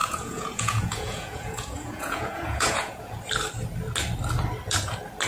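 Chewing a mouthful of crunchy roast chicken glazed in Korean-style sauce close to the microphone: a string of faint, sharp mouth clicks and crunches, roughly one or two a second.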